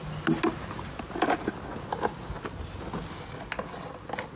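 Two sharp knocks close together about half a second in, followed by a few fainter, scattered clicks and taps over a faint low background noise.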